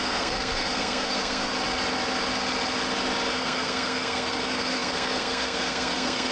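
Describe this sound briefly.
John Deere 2-series compact tractor's diesel engine running steadily as it pulls a box blade with its scarifiers down across partly frozen ground.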